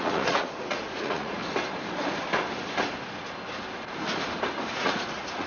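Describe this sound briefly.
Freight train rolling past close by, its wheels clacking over rail joints with a steady run of clicks and clanks as the wagons rattle; the train carries towed L-series steam locomotives.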